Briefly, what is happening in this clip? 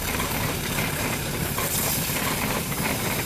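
A CC206 diesel-electric locomotive hauling a passenger train runs past with a steady low engine rumble.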